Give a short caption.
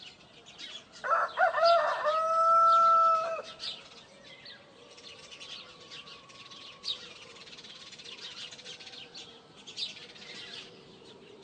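Small birds chirping continuously.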